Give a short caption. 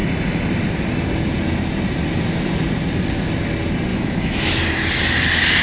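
Light aircraft's engine and propeller droning steadily, heard inside the cabin in flight.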